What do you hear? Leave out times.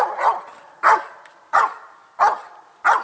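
A dog barking at the helper hidden in the blind, the bark-and-hold (Verbellen) of protection work.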